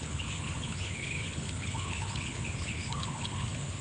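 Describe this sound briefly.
Woodland ambience.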